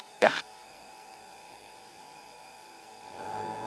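Steady electrical hum on the aircraft's headset intercom audio, made of several faint even tones. About three seconds in, a soft rush of noise rises under it.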